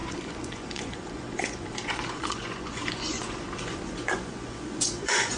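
Drinking from a glass of cola on ice close to the microphone: faint sips and small crunchy clicks, with a couple of sharper clinks near the end.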